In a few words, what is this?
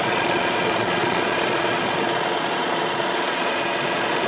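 milling machine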